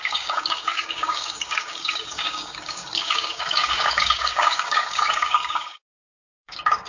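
Cumin seeds sizzling and crackling in hot oil in a steel pan. The sound breaks off briefly near the end.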